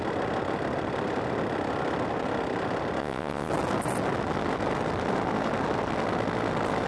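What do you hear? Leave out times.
Converted Husqvarna chainsaw two-stroke engine powering a giant-scale radio-control plane, running steadily during a taxi test, heard from a camera mounted on the plane.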